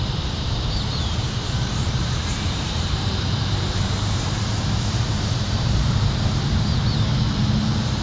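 Electric motor and propeller of an E-flite Air Tractor 1.5 m RC model plane, powered by a 3S LiPo, running in flight. The drone is steady and grows a little louder past the middle.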